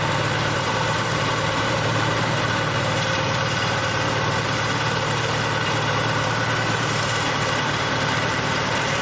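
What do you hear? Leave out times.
Vibratory hammer on an RTG RG19T piling rig driving a steel sheet pile, running as a steady drone together with the rig's engine; the pile goes in easily.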